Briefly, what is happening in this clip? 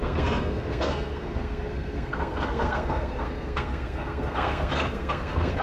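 Steady low rumble of wind and sea at a rocky shore.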